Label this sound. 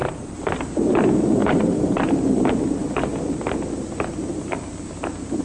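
marching footsteps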